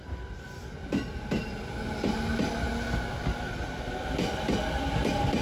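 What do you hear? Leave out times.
Electric commuter train rolling over rail joints on a steel railway bridge, its wheels making dense, rhythmic clusters of clacks that carry on throughout.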